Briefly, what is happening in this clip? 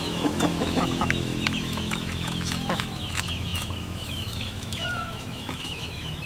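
Farmyard chickens clucking and calling, with steady high chirping behind them.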